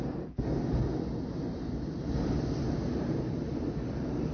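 Wind buffeting the camera microphone: a loud, steady low rumble, broken by a brief dropout about half a second in.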